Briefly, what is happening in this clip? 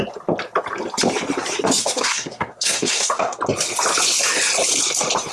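Water running from a kitchen tap into a sink in several spells, coming and going, with clinks and knocks of utensils and dishes in between.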